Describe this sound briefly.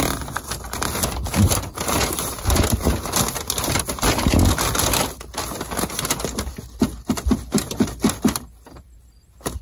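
Plastic underbelly wrap rustling and crinkling, with scraping and irregular knocks, as a yellow-coated gas line is worked up through it by hand.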